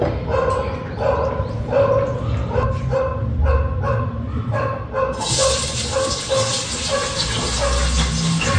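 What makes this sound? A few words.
dog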